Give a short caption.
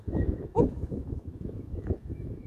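Wind buffeting the microphone in gusts.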